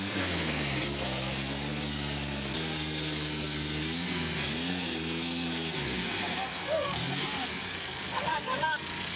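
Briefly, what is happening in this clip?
A loaded truck's engine revving repeatedly, its pitch rising and falling again and again, as it strains to get across a broken stretch of dirt road; the attempt fails.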